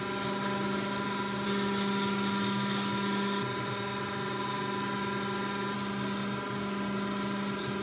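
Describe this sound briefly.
Makera Carvera desktop CNC milling 3 mm aluminium sheet, its spindle turning at about 12,000 rpm with a loud, steady whine over the noise of the cut.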